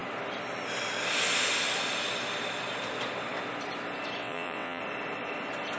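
Choshi Electric Railway car 2001 standing at a platform, with a burst of compressed-air hiss from its brakes about a second in that fades over a second or two, the sound of the brakes releasing as the train starts to pull away. Steady low noise from the waiting train runs underneath.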